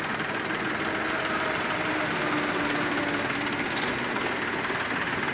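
Mahindra 265 DI tractor's three-cylinder diesel engine running steadily with a diesel knock.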